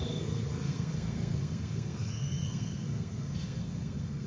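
Steady low rumble of a motor vehicle engine, slowly easing off, with a few short high chirps on top: a brief one at the start, a held whistle about two seconds in, and quick falling chirps near the end.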